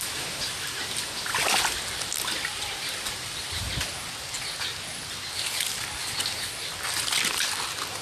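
Shallow muddy water sloshing and splashing as a plastic basin is dipped and dragged through it, in short irregular splashes, the loudest about a second in.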